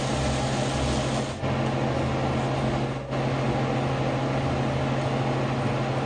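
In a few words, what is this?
frying pan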